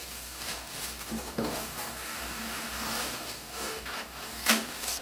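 Soft rubbing and handling of protective foam being pulled off the end of a glass CO2 laser tube, with a light knock at the start and another near the end.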